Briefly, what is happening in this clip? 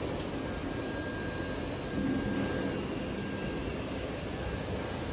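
Biodegradable blown film extrusion line running: a steady rushing machine noise with a thin, high, constant whine.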